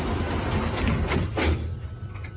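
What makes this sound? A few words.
train doors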